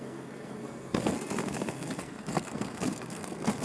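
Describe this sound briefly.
Rushing wind and road noise on the microphone of a camera riding along on a bicycle, mixed with city traffic.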